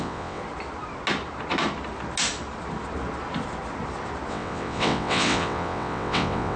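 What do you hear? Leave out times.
Scattered sharp clicks and knocks, often in pairs, from a screwdriver and hands working on the sheet-metal back of a flat-screen TV and its plastic parts and cable connectors.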